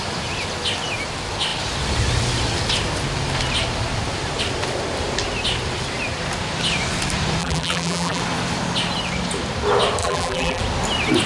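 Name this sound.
bird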